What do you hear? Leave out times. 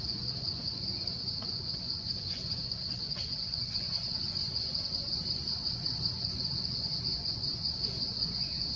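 Steady chorus of insects in the forest, a continuous high, fast-fluttering trill.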